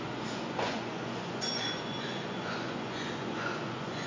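A short high chime, like a workout interval timer signalling a change of exercise, rings about one and a half seconds in and fades within about half a second. Earlier, one thud of feet landing on a tiled floor stands out over a steady background hiss.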